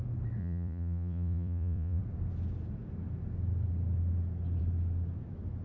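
Low, steady rumble with one faint, short bird call about half a second in.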